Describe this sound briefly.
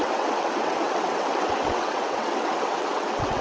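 Shallow rocky river rushing steadily over stones, with a few low thumps on top.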